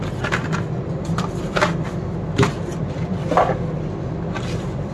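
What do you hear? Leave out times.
Small cardboard candy boxes being set down and handled, each landing with a sharp tap, a dozen or so in all.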